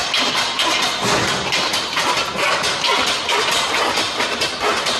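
Powered Matthys sheet-metal shear cutting a curved sheet-metal panel along a marked line: a rapid, uneven run of sharp metallic clacks, several a second.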